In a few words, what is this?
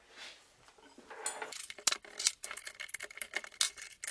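angle grinder parts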